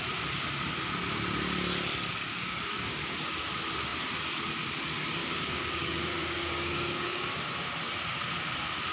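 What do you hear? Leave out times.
Steady highway traffic on a wet road: motorcycles, cars and buses driving past, their engines over the hiss of tyres on wet pavement.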